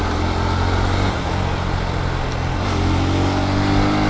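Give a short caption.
Bajaj Pulsar NS125's single-cylinder engine running on the move.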